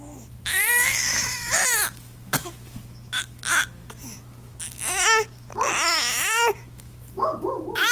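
Baby whining and crying, about five separate cries with a wavering pitch and short quiet gaps between. This is the cranky fussing of an infant stuck on her tummy with one arm pinned under her after rolling over.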